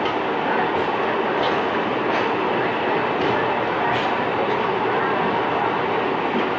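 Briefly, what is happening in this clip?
Indian Railways passenger coach of the Karnataka Sampark Kranti Express rolling along the track, heard from on board as a steady rumble of wheels and running gear. A handful of sharp clicks and knocks come at irregular intervals.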